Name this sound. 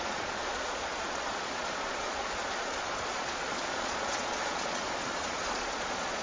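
rain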